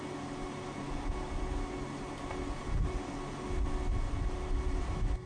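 Parked double-decker tour coach running with a steady droning hum, over uneven low rumbling that swells in the second half.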